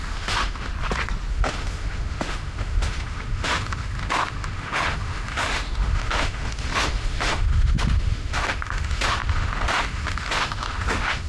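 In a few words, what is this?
footsteps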